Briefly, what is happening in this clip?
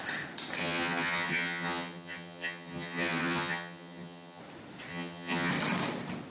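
Snow shovel scraping along a paved driveway as it pushes snow.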